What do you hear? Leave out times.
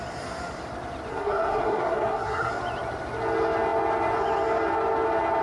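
Locomotive air horn sounding a chord of several notes.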